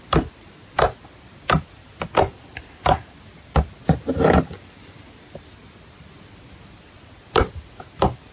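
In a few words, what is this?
slime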